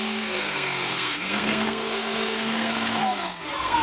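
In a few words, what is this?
cut-off saw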